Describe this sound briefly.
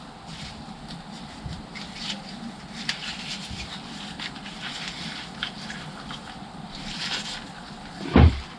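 Parts and tools being knocked and set down on a workbench while motorcycle suspension parts are stripped. There are five sharp knocks, irregularly spaced.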